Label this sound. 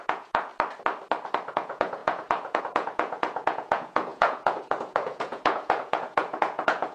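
cat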